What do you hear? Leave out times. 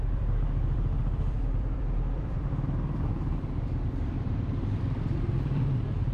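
Street traffic: a large bus's diesel engine running close by in a steady low hum, with motor scooters passing.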